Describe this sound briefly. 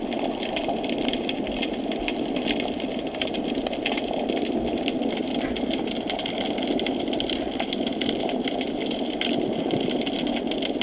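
Muffled underwater noise heard through a GoPro's waterproof housing: a steady low rush with a faint, fine crackle above it.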